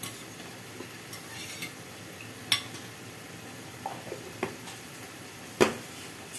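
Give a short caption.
Flat metal spatula stirring soft bottle gourd in a metal kadai, with a few sharp knocks and scrapes against the pan.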